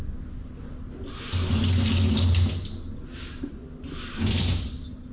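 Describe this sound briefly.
Two short rushes of noise over a steady low hum.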